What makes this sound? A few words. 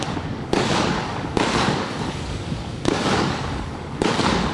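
fireworks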